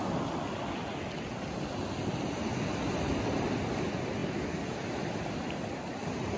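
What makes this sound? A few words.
ocean waves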